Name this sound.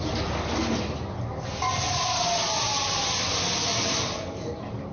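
running water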